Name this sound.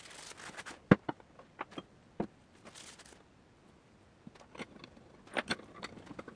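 metal parts, milling machine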